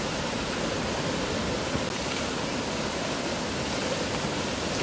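Fast mountain river rushing over rocks: a steady, even noise of flowing water that does not change.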